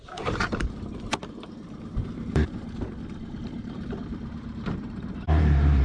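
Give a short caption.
A few knocks.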